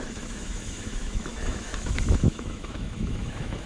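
Mountain bike riding a rocky dirt trail: tyres rolling over rock and gravel, the bike rattling and knocking over bumps, with wind noise on the camera's microphone. The hardest knocks come about two and a half seconds in.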